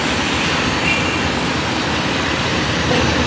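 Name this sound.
traffic noise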